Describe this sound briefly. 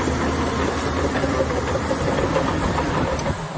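Heavy diesel engine of earthmoving machinery running steadily.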